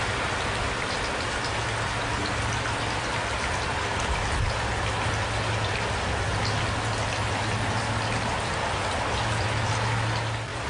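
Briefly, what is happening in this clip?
Steady rain falling, a dense even patter, with a few louder single taps of drops landing close by.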